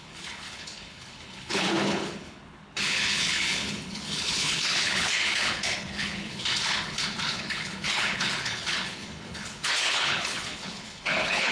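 Cut cane stalks clattering and knocking against one another as they are handled and set down. There is a sharp clatter about one and a half seconds in, then a long run of irregular rattling knocks, then two more loud clatters near the end.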